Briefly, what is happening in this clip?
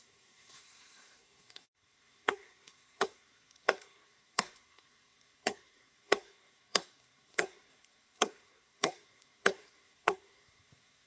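Hatchet chopping into a wooden plate blank that rests on a log.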